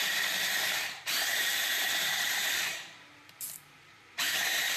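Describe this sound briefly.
Hand blender running on its chopper bowl, chopping lemon pulp into a purée. It runs in pulses.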